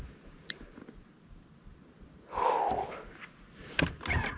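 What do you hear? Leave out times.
A man breathing hard.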